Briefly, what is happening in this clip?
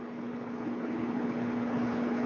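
A steady low hum under a hiss that swells gradually and evenly louder.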